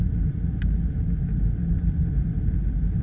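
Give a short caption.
Steady low rumble of cabin noise inside a Boeing 737-700 descending on approach with flaps extended, from its engines and the air rushing past, with a few faint ticks now and then.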